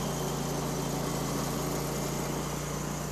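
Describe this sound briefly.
EZ Boardwalk 40 bandsaw mill's gas engine running steadily as its band blade saws lengthwise through a white oak log.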